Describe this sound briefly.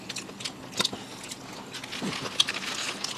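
Close-up eating sounds.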